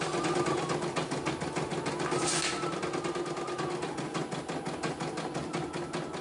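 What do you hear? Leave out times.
CNY E900 computerised embroidery machine stitching at speed: a rapid, even clatter of needle strokes, with the whine of the hoop-drive motors rising and falling as the hoop moves.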